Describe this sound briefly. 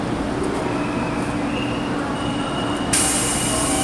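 A JR Kyushu 415-series electric train standing at the platform with a steady equipment hum.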